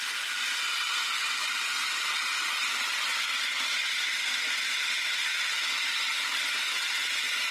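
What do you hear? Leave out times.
Bath tap running full into a tub of bubble bath.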